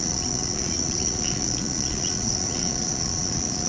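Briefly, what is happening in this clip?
Insects trilling in a steady, unbroken high-pitched drone, with faint short chirps scattered through it.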